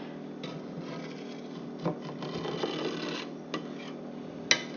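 Long metal knife blade scraping and scratching along the bottom of a speckled nonstick pot as it cuts through set goat-milk curd: a steady rasping scrape, with one sharp click about four and a half seconds in.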